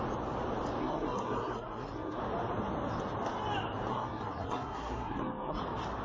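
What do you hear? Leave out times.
Steady hum of road traffic.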